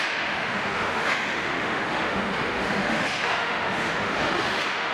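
Hockey skate blades scraping and carving on rink ice, with a few sharp clacks of sticks hitting the ice or puck.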